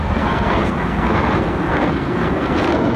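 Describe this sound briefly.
Eurofighter Typhoon FGR4's twin EJ200 turbofans, a loud, steady jet rumble as the engines are wound back up to high power after a slow pass.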